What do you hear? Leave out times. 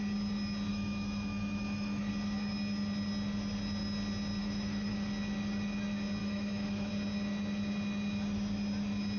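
Cabin noise of a small helicopter in flight: the engine and rotor give a steady drone with a strong low hum and faint, steady high whines, unchanging throughout.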